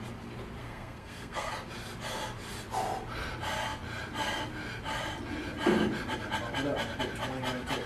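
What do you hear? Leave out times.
A man panting hard with quick, rhythmic breaths as he strains through a slow chest press set, over a steady low hum.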